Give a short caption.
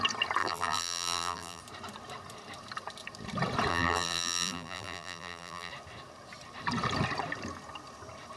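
Scuba diver breathing through a regulator underwater.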